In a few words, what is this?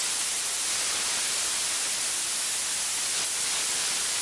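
static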